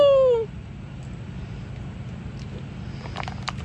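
The tail of a man's long drawn-out celebratory shout of "Yo!", held and sliding down in pitch until it stops under a second in. Then a quiet outdoor background with a few faint clicks near the end.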